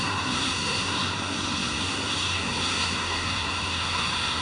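Sea-Doo personal watercraft running steadily under way at cruising speed, a constant engine drone.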